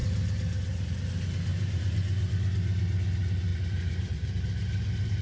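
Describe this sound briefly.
Three GE diesel-electric freight locomotives, two C40-8W Dash 8s and an ES44AC, working past under power with a steady deep engine rumble. This gives way to the rolling rumble of loaded centerbeam lumber cars.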